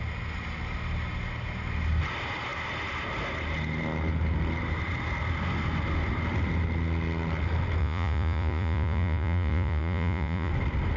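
Steady rush of wind and drone of a small single-engine plane's engine and propeller, heard through the open jump door at altitude. It gets louder about two seconds in.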